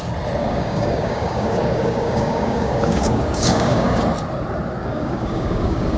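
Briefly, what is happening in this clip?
Breeze blowing over the microphone as a steady low rumble.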